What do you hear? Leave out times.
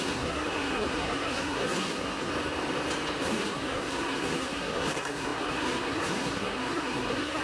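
Automatic roll-to-roll film processing machines running: a steady mechanical whir with a couple of steady tones, and frequent sharp clicks and knocks.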